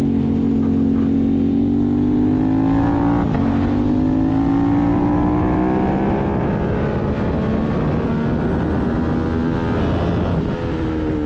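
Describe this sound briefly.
Aprilia Tuono 660 Factory's parallel-twin engine at high revs under hard acceleration.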